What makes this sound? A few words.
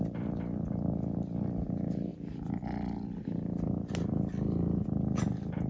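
cat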